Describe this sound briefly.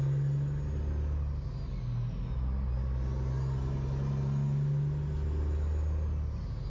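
Caterpillar diesel in a semi truck pulling away through the gears, heard from inside the cab.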